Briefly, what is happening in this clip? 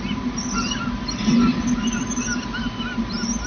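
Young hawks in the nest calling with a rapid run of short, high chirps. Several brief, loud rushing sounds come in among the calls as the chicks flap and scramble over the food. A faint steady tone and a low hum lie underneath.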